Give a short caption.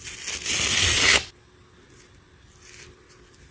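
A pink kitchen sponge with a purple scouring-pad layer is torn apart by hand.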